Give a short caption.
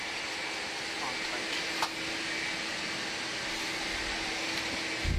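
Steady rush of a Boeing 747-8 cabin's air conditioning, with a faint low hum, under the murmur of passengers' voices.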